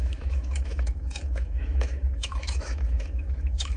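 A person chewing and biting food close to the microphone, with scattered crunchy clicks, over a steady low hum.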